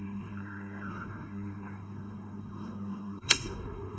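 A low steady hum, then a single sharp click about three and a half seconds in.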